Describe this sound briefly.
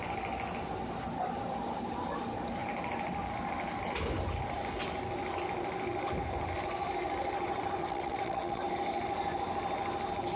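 Interior running sound of a JR 205 series electric train at steady speed: a steady whine from the traction motors and gearing over the rumble of the wheels on the rails.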